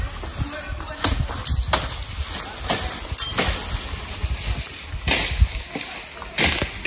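A hand tool chopping into roadside grass and brush: about seven sharp strikes at uneven intervals.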